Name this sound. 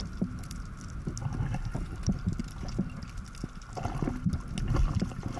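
speargun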